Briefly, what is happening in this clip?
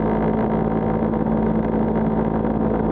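Kawasaki Ninja 300's parallel-twin engine running under load as the motorcycle is ridden, heard from on board.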